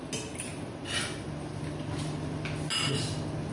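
Spoons and forks clinking and scraping against ceramic plates and bowls as food is dished up, a few separate clinks with the loudest about two and a half seconds in. A low steady hum runs underneath.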